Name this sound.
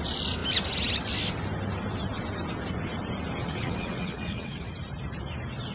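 seed finch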